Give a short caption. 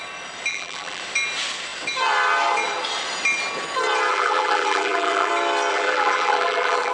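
Norfolk Southern freight locomotive's air horn sounding the grade-crossing signal, long, long, short, long.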